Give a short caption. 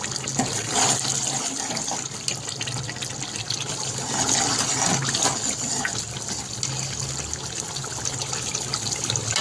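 Chicken and potato curry bubbling in an aluminium pot, with a metal ladle stirring and now and then clinking against the pot.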